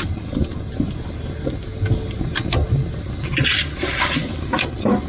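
Split logs burning in a metal mangal, crackling with scattered sharp pops over a low steady rumble of flame, with a brief hissing flare a little after halfway. The sound cuts off suddenly near the end.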